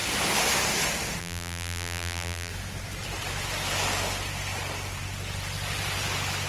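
Small waves washing in over a sandy beach, swelling and fading about every two seconds, over a steady low rumble.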